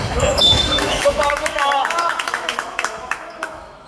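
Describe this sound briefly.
Basketball bouncing on a wooden hall floor during play, mixed with players' indistinct shouts and calls that echo in the large sports hall.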